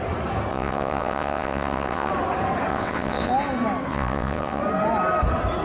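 A basketball bouncing on a hardwood gym floor during play, a few thumps heard through the voices of players and spectators in a large gymnasium.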